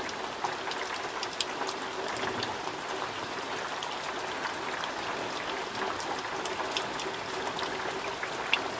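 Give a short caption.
Steady summer rain falling, with many individual drops ticking on nearby surfaces.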